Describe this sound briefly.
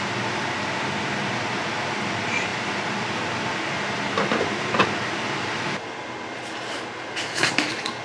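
Steady hiss of spinach cooking in a frying pan over a gas flame, with a few taps from a seasoning shaker.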